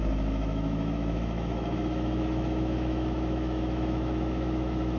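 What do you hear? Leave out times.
Generator set engine running at its warm-up idle of about 1200 rpm.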